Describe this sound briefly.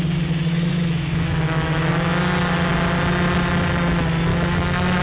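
Gaui 330X quadcopter's electric motors and propellers humming at a steady pitch as it hovers in flight.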